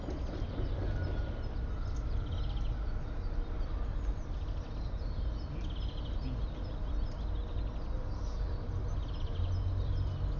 all the mornings of the ... - mar 20 2013 wed